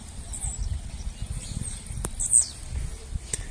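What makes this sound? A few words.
songbird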